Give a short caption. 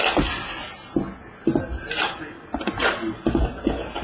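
Shrink wrap being torn off a trading-card box and crumpled by hand: irregular plastic crinkling with short taps of the box on the table.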